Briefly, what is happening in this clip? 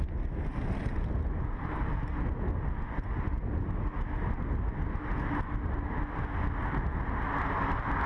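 Wind buffeting and rumble on a chest-mounted GoPro during a bicycle ride, loud and steady.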